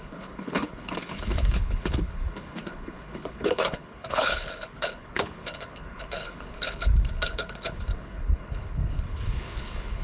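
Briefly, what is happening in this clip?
Metal camping cookware clinking and rattling as a nested pot set is handled and unpacked, many light knocks and scrapes with a few short metallic rings from the pot and lid.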